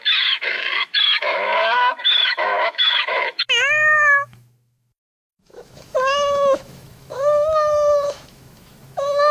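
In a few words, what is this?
donkey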